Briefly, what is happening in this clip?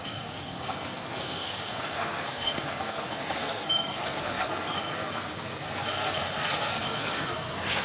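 Felled banana tree trunks dragged along a village path by an elephant, making a continuous rough scraping and rumbling that swells and eases.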